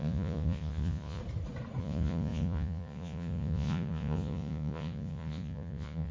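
Hard plastic wheels of a child's pedal tractor and its trailer rolling over concrete: a steady low rumble with scattered small clicks and rattles.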